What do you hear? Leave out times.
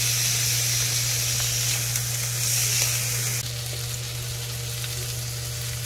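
Skewered chicken wings sizzling on a grill grate over low heat.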